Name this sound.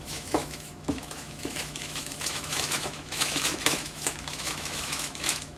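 plastic bag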